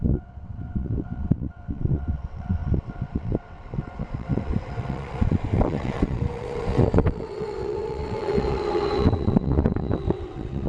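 A Keio Line electric train approaches a level crossing, its rumble growing louder through the middle, with a held tone from the train in the second half. A level-crossing alarm rings in a steady repeating pattern early on, and wind buffets the microphone with frequent low thumps.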